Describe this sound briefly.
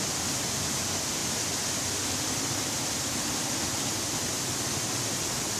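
Steady, even rush of a tall horsetail waterfall, Aberdeen Falls, pouring down a rock face into its pool.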